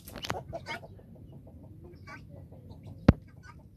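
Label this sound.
rooster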